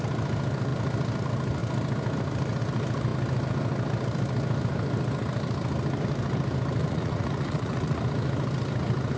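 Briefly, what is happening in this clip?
English Electric Class 20 diesel locomotive's turbocharged V8 engine running hard under power, a steady heavy thrash heard from the cab side as the locomotive runs along the line, with no let-up.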